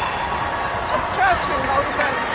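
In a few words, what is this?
whistle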